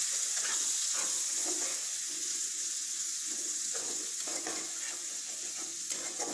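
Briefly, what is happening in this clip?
Sliced onions sizzling in hot oil in a wok, just put in to fry, while a metal spatula stirs and scrapes them against the pan in short strokes.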